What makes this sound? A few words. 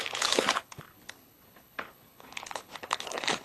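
plastic wrapper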